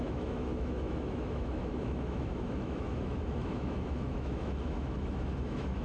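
Bombardier Q400's Pratt & Whitney PW150A turboprop engine and propeller running at low taxi power, heard inside the passenger cabin as a steady low drone.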